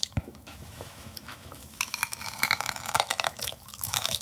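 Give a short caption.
Close-miked chewing of raw gizzard shad: dense crunching and crackling from the mouth.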